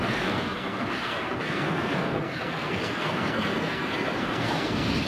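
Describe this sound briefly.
Hand-held Roman candles and other fireworks firing back and forth, a loud, dense, unbroken crackle and hiss of many shots.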